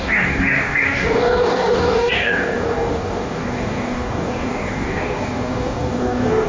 Bird singing close in city garden
Bird singing recorded on the balcony close to the singing bird. Some city sounds in the background.
loud, summer, urban, close, bird, sing, city, dogs